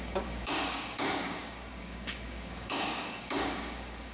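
Sharp metallic clicks and clanks from a torque wrench and a pipe wrench as a Dana 30 axle's pinion nut is tightened to about 160 foot-pounds. There are four loud strikes in two pairs, each pair about half a second apart, with fainter ticks between them.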